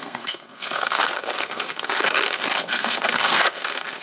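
A stiff plastic blister pack on a cardboard card is being cracked open and torn apart by hand. The plastic crinkles throughout, with sharp snaps about half a second in, at a little over a second, and loudest at about three and a half seconds.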